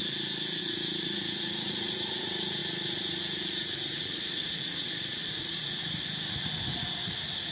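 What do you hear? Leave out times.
Steady high-pitched drone of an insect chorus, unbroken throughout.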